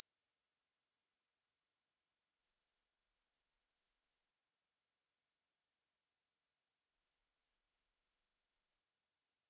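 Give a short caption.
A pure sine-wave test tone at 10,287 Hz, a single high-pitched whistle held at one steady pitch and level, used to test speakers and headphones and to shake water and dust out of a speaker.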